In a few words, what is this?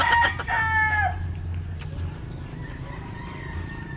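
rooster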